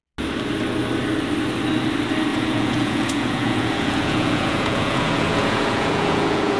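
A steady mechanical hum and rumble that cuts in abruptly under half a second in, after silence.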